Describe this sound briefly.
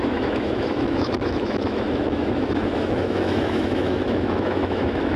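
Steady riding noise of a motorcycle under way: wind rushing over the microphone, mixed with the engine and road noise.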